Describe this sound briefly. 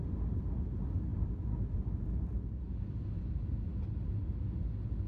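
Cabin noise of an Avianca jet airliner landing, heard from a window seat: a steady rumble of the jet engines and rushing air.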